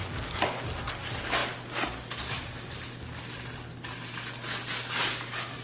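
Packaging being handled: hands rustling and scraping in a foam insert and cardboard box while pulling out a vacuum accessory, a string of irregular soft scrapes and taps. A faint steady hum runs underneath.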